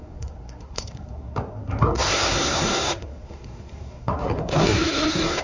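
Cordless drill/driver with a T30 Torx bit backing out the steel side-panel fasteners of an equipment cabinet. There are a few small clicks, then two short runs of the motor, each under a second and about two seconds apart, each spinning up briefly to a steady whine.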